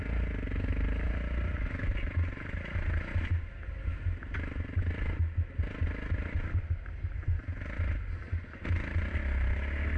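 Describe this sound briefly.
Off-road motorcycle ridden along a sandy single-track trail, its engine running continuously and swelling and easing off with the throttle.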